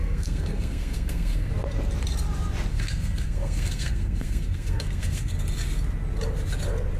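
Light metallic clicks and clinks from handling the compressor's crank and connecting-rod parts, with one sharp click about two seconds in, over a steady low rumble.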